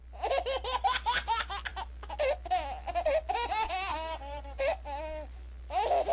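High-pitched laughing in quick repeated bursts, coming in several bouts.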